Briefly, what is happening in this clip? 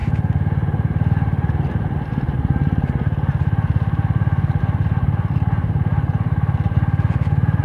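Motorcycle engine running as the bike is ridden, heard from the rider's seat.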